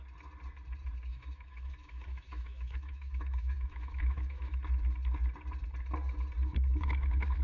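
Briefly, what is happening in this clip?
Wind buffeting a bicycle-mounted camera's microphone as the bike rolls down a rough dirt road, with knocks and rattles from the bike jolting over bumps.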